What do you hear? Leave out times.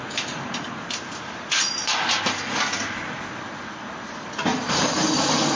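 Laser-cut 6 mm carbon steel parts clinking and knocking against the steel sheet as they are picked out by hand and set down on the machine. The sound starts as separate sharp clinks.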